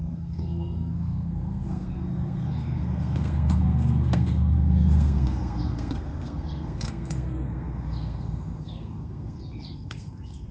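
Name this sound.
vehicle engine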